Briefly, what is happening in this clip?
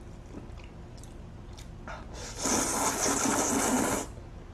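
Kalguksu noodles slurped up from the bowl in three sucking rasps.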